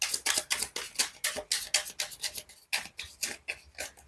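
A tarot deck being shuffled by hand, cards passed from one hand to the other: a quick run of light card slaps and flicks, several a second.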